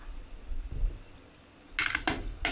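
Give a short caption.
A metal scraper and spoon tapping and clinking on the steel ice-cream roll plate.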